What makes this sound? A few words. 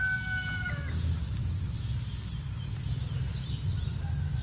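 rooster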